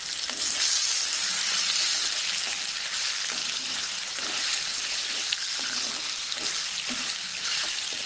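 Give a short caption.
Raw chicken pieces sizzling as they fry in hot oil with onions and chillies in a clay pot.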